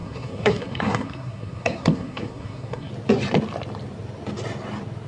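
A metal ladle stirring a pot of soupy curry, clinking and scraping against the metal pot in a series of short knocks, several of them in quick pairs.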